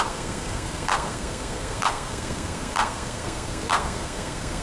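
A sampled drum-machine clap hitting six times, about once a second, over steady pink noise from the MNoiseGenerator plugin. The clap is played against the pink noise to judge its tonal balance before EQ.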